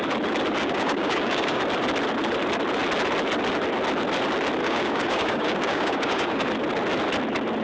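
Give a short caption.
Cruiser motorcycle riding steadily at road speed: loud wind rushing over the handlebar-mounted microphone, with the engine running steadily underneath.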